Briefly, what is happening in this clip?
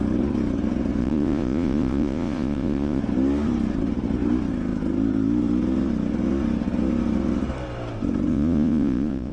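Dirt bike engine running under a rider on singletrack, the revs rising and falling again and again as the throttle is worked.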